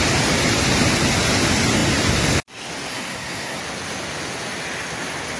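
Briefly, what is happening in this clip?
Hail and heavy rain pelting rooftops: a loud, dense, steady hiss.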